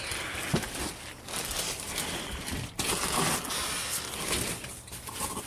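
Plastic wrapping and cardboard rustling as a gaming chair is handled out of its box, with a couple of sharp knocks.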